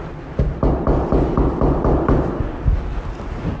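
Knuckles knocking on a door: a quick, even run of about eight knocks, about four a second, starting about half a second in and stopping a little after two seconds.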